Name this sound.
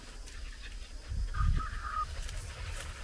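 outdoor ambience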